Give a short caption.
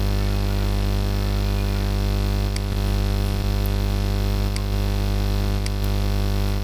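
Steady electrical mains hum from the recording setup, loud and constant, with a few faint mouse clicks later on.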